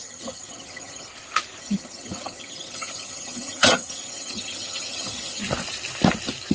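A few scattered light taps and knocks over a faint steady background, the loudest sharp knock about three and a half seconds in and several more near the end.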